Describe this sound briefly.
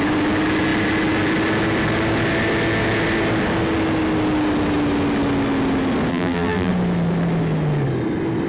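Snowmobile engine running at trail speed, loud and close, its pitch wavering as the throttle changes.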